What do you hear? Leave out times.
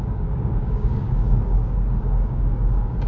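Cabin noise of a Škoda Karoq 2.0 TDI four-cylinder diesel SUV on the road, gently gaining speed from about 70 to 80 km/h: a steady low rumble of engine and tyres.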